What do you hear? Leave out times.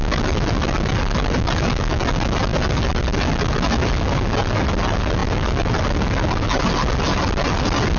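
Motorcycle cruising at highway speed, about 100 km/h: a steady rush of wind over the microphone mixed with engine and road noise.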